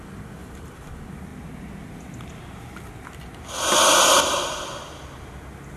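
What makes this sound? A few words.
breath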